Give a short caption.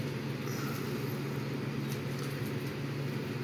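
A steady low hum.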